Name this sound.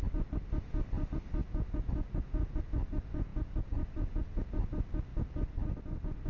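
ambient noise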